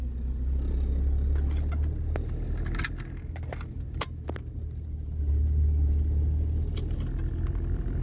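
Low rumble of a car's engine and tyres heard from inside the cabin as it drives slowly along a street, growing louder about five and a half seconds in. A few light clicks come through it.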